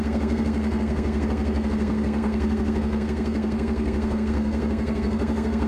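Race motorcycle engine idling at a steady speed: a loud, even pulsing sound with no change in revs.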